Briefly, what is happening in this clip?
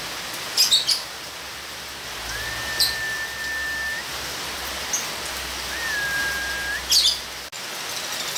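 Lovebird calling over steady rain: single sharp chirps.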